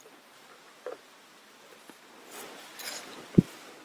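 Plastic construction-toy beams and columns handled and fitted together: a few faint clicks, a light scraping rustle, then a sharper knock near the end, the loudest sound.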